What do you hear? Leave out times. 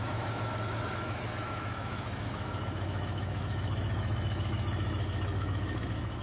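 The 1972 GMC pickup's 402 big-block V8 idles steadily at about 1000 rpm.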